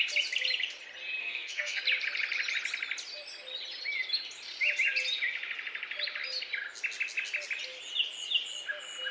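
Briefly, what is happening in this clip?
Songbirds chirping and singing without a break, many short calls and quick trills overlapping.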